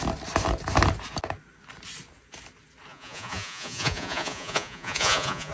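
Soft rustling and crinkling of paper banknotes and a tissue-paper envelope as cash is pulled out and handled, with small clicks, a brief lull about two seconds in, and busier rustling in the second half.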